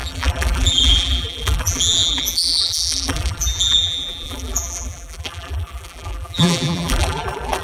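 Basketballs bouncing on a hardwood gym floor, with sneakers squeaking sharply against the boards as players move, the sounds echoing in the large hall. The squeaks come thickly in the first half, and a heavier thud comes about six and a half seconds in.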